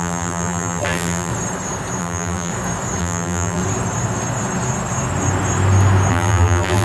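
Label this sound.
scissors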